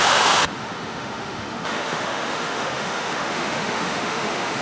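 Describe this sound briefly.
Mountain stream rushing steadily.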